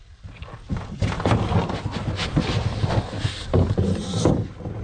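Irregular thuds, knocks and scraping on a canoe hull as people climb aboard and push off from a sandy shore, mixed with rubbing and bumping from the camera being handled.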